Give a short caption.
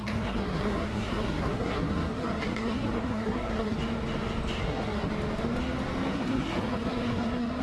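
NefAZ-5299 city bus under way, its engine and drivetrain heard from inside the passenger cabin: a steady hum over road rumble, its pitch rising and dropping back a few times.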